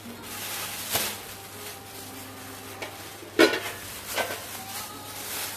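Plastic wrapping rustling as a glass lid is handled on a stainless-steel steam pot, with a sharp clink of the lid against the pot about three seconds in and a lighter knock about a second later.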